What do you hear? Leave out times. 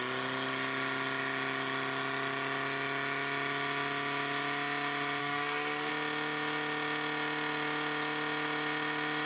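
Portable fire pump's engine running at high revs while pumping water through the attack hoses.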